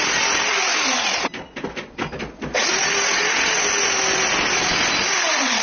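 Handheld electric circular saw cutting plywood: it runs for about a second and a half, stops for about a second with a few short clatters, then runs again for about three seconds and stops near the end.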